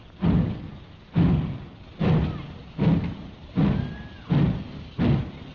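Ja-class steam locomotive No. 1259 starting away, its exhaust chuffing about nine times, the beats quickening from roughly one a second to about one and a half a second as it gathers speed.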